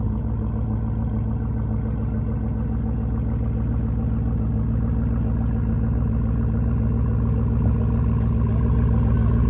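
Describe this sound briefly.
Sixth-generation Chevrolet Camaro SS's V8 running at low, steady revs as the car creeps slowly past at walking pace, with no revving.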